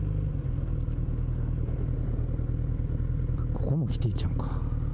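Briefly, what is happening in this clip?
Kawasaki Z900RS inline-four engine running at low revs as the motorcycle rolls slowly.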